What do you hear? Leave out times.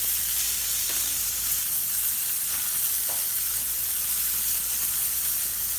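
Longganisa pork sausages sizzling steadily on a barbecue grill grate, with scattered sharp clicks as tongs turn them.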